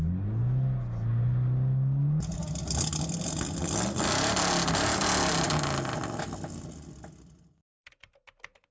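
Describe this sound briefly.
Subaru BRZ's flat-four engine through an Invidia N1 cat-back exhaust, revving up and down several times.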